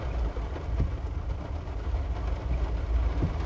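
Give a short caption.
Thunderstorm rain and wind: a steady, heavy wash of rain over a strong low rumble, with scattered sharp taps.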